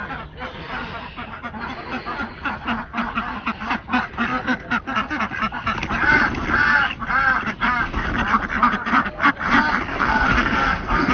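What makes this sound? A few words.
duck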